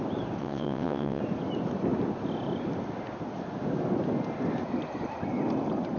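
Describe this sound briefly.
Wind buffeting the microphone.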